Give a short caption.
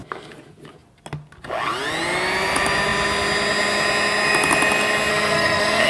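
Electric hand mixer whipping heavy cream with melted chocolate in a glass bowl.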